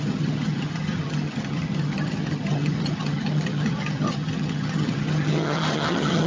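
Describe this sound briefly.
A crowd of motorcycles idling and creeping along in a dense pack, with riders blipping their throttles.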